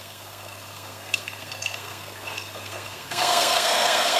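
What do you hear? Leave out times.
AEG Lavamat 86760 washing machine taking in water.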